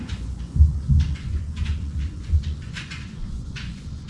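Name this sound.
wiping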